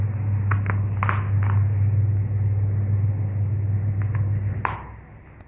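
Steady low hum that cuts out about four and a half seconds in. Over it, light clicks and brief high jingles from the metal charm on a playing cat's collar.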